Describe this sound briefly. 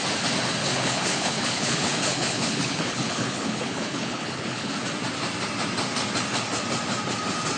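Coal hopper cars of a Union Pacific freight train rolling past: a steady noise of steel wheels on rail with rapid clicking over the rail joints.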